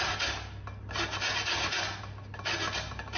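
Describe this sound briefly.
A lemon being zested on a metal box grater: runs of quick rasping strokes, about six of them, with short pauses between. A steady low hum sits underneath.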